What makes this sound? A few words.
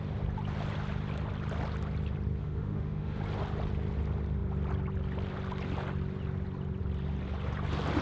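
lake water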